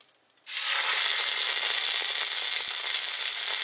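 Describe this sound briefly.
Turkey roll roast searing in hot clarified butter in a roasting pan.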